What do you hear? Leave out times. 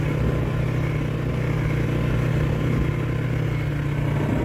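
Four-wheeler (ATV) engine running at a fairly steady speed while riding, its pitch holding even.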